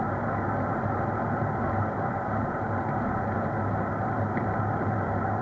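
A vehicle on the move, heard from on board: a steady low hum over even road and rumble noise, unchanging throughout.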